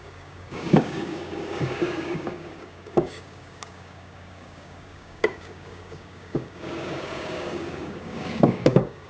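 Wooden drawer being pulled out, sliding with a rubbing, scraping sound, then pushed back in, ending in a few sharp wooden knocks as it shuts. Single clicks and taps come between the two slides.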